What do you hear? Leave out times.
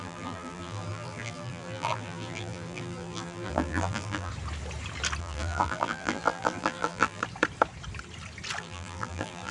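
Water trickling, dripping and splashing as green plastic colanders of gourami fry are lifted out of and dipped into basins of water.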